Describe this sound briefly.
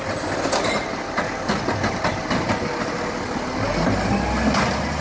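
Side-loader garbage truck's diesel engine running as it pulls up.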